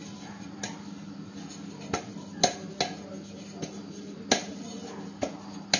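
Light, sharp knocks on a hand-held aluminium cake pan, about eight at irregular intervals, as it is tapped and turned to spread the dusting of flour over its greased sides and knock out the excess.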